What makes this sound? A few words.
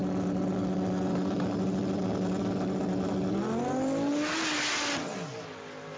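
race car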